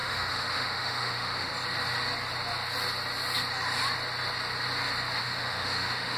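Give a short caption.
Steady hiss and low hum of background noise.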